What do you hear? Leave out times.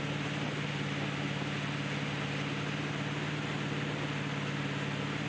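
Tow boat's engine running steadily at speed, with the rush of water and wake around the hull.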